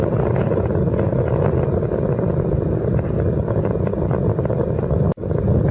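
Space Shuttle Columbia's solid rocket boosters and three main engines during ascent, heard as a steady crackling rumble. The main engines are throttled back as the shuttle goes through the sound barrier. The sound cuts out briefly about five seconds in.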